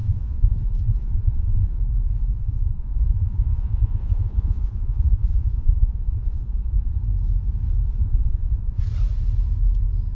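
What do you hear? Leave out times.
Steady low rumble of a car driving slowly, heard from inside the cabin.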